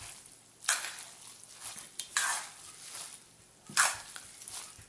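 Grated raw pumpkin batter being mixed by hand in an enamel bowl: wet, squishing swishes about every second and a half, three strokes in all.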